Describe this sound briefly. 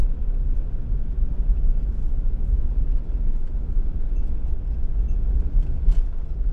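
Steady low rumble of a camper van's engine and tyres, heard from inside the cab while driving, with a couple of brief knocks.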